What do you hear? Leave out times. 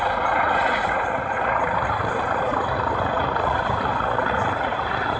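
A steady mechanical drone, like a running engine, holding level throughout.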